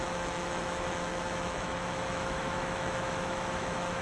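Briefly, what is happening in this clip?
Electric motor and propeller of an FPV model aircraft running steadily, heard from its onboard camera: a steady whine of several tones over rushing wind noise.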